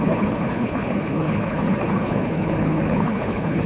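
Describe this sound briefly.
JCB 3DX backhoe loader's diesel engine running steadily under load while the backhoe arm digs into the hillside.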